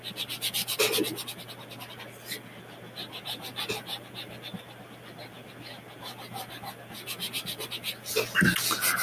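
Gray crayon being rubbed back and forth on sketchbook paper in light shading strokes: a quiet, quick, even run of soft scratches.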